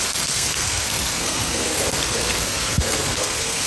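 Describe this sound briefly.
Steady rain falling on a river surface and the foliage along its banks.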